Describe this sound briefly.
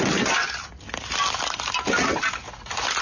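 Thin sheet of ice over a puddle cracking and shattering under footsteps.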